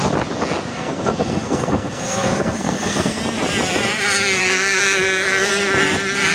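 Vintage motocross bikes racing, engines revving hard with a crackling exhaust; from about three and a half seconds in one bike's engine note comes through steady and high, its pitch wavering slightly.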